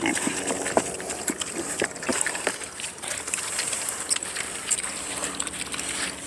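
Several pigs eating feed out of pans, with irregular chewing and crunching clicks.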